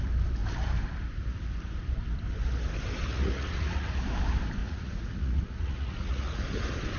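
Wind buffeting the microphone in uneven gusts, over a steady wash of small waves breaking on the beach.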